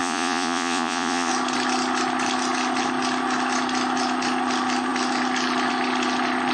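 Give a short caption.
Electric motor of a Vialle LPi fuel pump running steadily while submerged in a bucket of liquid, a constant hum and whine, its bearings and shaft freshly replaced.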